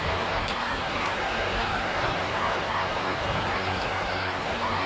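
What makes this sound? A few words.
rain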